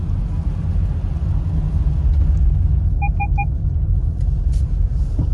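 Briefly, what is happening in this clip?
Steady low rumble of a car driving on a snow-packed road, heard from inside the cabin.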